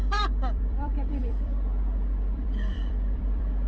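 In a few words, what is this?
car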